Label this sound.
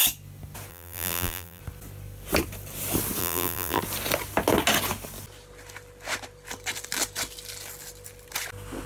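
dive gear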